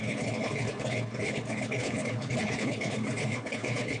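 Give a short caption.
Car engine running loudly with a rapid, rough pulsing.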